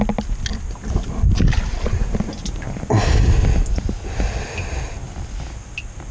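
Knocks and rubbing against a boat deck as fish are handled, with a loud thump about one and a half seconds in. Water sloshes as a hand reaches into the live well after a small largemouth bass.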